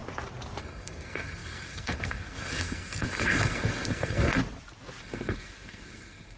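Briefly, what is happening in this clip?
Someone climbing into a truck's cab: scattered knocks, clicks and rustles of handling inside the cab.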